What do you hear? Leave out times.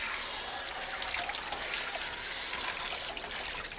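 Pistol-grip hose spray nozzle rinsing shampoo out of a dog's coat in a grooming tub: a steady hiss of spraying and splashing water.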